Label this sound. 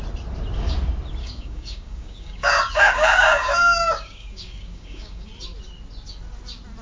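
rooster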